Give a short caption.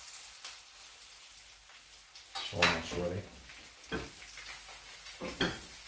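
Pan-fried sea bass fillets sizzling steadily in a frying pan, with a few short knocks and clatters of pans and utensils.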